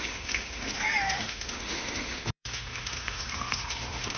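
One short, wavering animal call about a second in, over steady outdoor background noise with scattered faint ticks. The sound drops out for a moment about two and a half seconds in.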